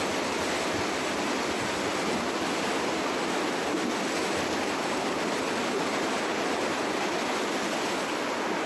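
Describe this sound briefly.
Ocean surf breaking and washing over a rocky lava shoreline: a steady, unbroken rush of waves with no single wave standing out.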